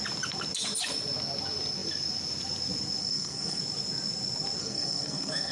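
Steady high-pitched insect drone, with a cluster of sharp clicks and crackles about half a second in, the two loudest close together.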